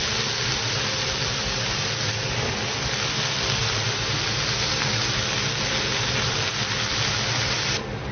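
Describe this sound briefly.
Green beans sizzling and being stirred in a frying pan, a steady frying hiss over a low hum.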